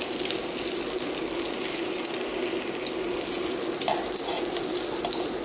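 Vegetable pakoras deep-frying in hot oil in a saucepan: a steady bubbling sizzle full of small crackles, over a steady low hum. About three and a half seconds in, a metal spoon clinks once against the steel bowl.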